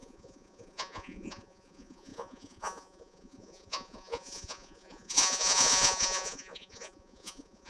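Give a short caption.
A duct-taped grease baster sucking grease out of a cast iron skillet and squirting it into a cup, with repeated clinks and taps as the baster knocks against the pan and the cup.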